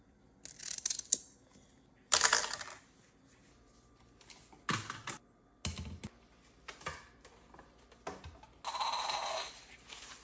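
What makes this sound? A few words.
pouring water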